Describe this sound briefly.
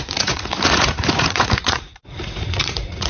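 Paper wrappers and packaging crinkling and rustling in repeated bursts as they are handled and a cookie is unwrapped.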